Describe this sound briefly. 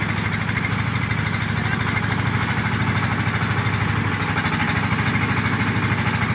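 Engine of a wooden motor boat running steadily at cruising speed, a constant low drone.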